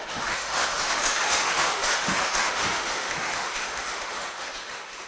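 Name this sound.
applause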